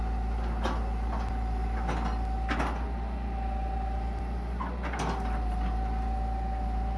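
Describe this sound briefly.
Hitachi EX120 long-arm excavator working: its diesel engine running steadily under a thin whine that comes and goes.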